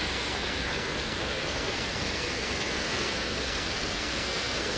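Steady rushing of river water, an even continuous noise that does not change.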